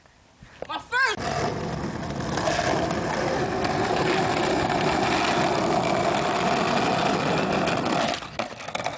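Skateboard wheels rolling over asphalt: a steady rumble for about seven seconds, then a few sharp clacks of the board near the end.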